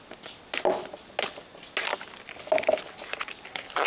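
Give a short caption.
Purple banana flower bracts being peeled back and torn off by hand, in irregular crisp snaps and short tearing rustles that come in small clusters.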